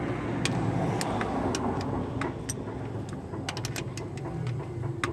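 Ratchet wrench clicking in quick irregular runs as it turns a connecting rod cap fastener onto the crankshaft, over a steady low rumble.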